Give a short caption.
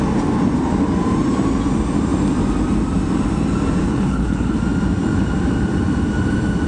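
Boeing 737-800 cabin noise heard from a window seat over the wing: the CFM56-7B engines give a steady low rumble.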